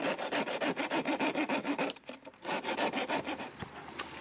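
A hand rasp filing the freshly cut end of a black plastic 4-inch soil pipe in quick back-and-forth scraping strokes, deburring the cut edge. The strokes pause briefly about two seconds in, resume, and stop shortly before the end.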